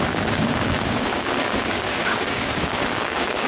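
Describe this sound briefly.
Steady heavy rain falling on leaves, pavement and pooled floodwater, with many close drops ticking.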